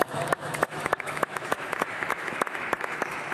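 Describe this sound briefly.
Table tennis balls clicking off rackets and the table in rallies, a dense run of sharp clicks. Underneath are voices in a large hall and a steady low hum.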